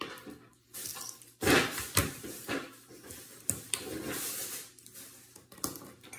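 Hard objects being handled and set down on a stone countertop: a series of sharp knocks and clatters with rustling between them.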